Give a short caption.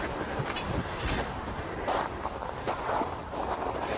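Footsteps on a gravel garden path: a few soft, irregular crunches and scuffs.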